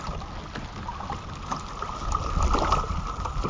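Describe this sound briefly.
Sailing dinghy under way under spinnaker: wind buffeting the microphone and water rushing and splashing along the hull, with small scattered knocks.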